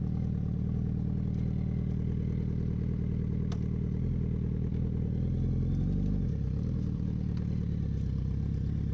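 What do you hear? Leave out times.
Motorcycle engine running steadily at low revs as the bike crawls along slowly, its pitch wavering briefly late on.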